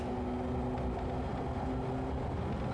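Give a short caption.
JR 115 series electric multiple unit heard from inside a motor car.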